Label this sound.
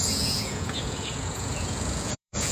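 insects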